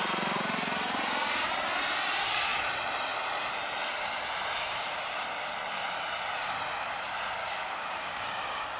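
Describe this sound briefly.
Two large-scale RC Bell JetRanger helicopters flying past, their model turbine engines giving a steady high whine over the rotor noise.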